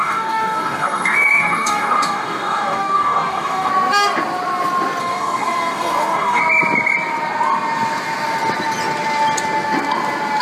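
Emergency vehicle siren in city traffic: one steady siren tone slowly falling in pitch, with a few short rising whoops in the second half. It is broken by two horn blasts, a short one about four seconds in and a longer, louder one near the end.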